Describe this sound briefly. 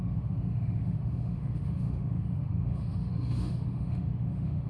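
A steady low mechanical hum.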